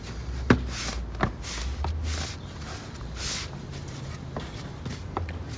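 Plastic engine cover being pressed back down onto its rubber mounting grommets: a few sharp clicks and snaps, the sharpest about half a second in, with short scuffs of plastic and gloved hands between them.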